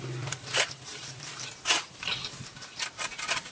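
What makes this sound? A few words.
scraping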